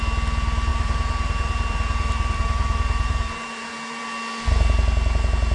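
Bazooka RXT114 triangular subwoofer driven with a subsonic test tone of about 10 Hz, its cone making slow, long strokes heard as a fast, even low chop. About halfway through the tone cuts out for about a second, then comes back a little louder as the step up to about 11 Hz.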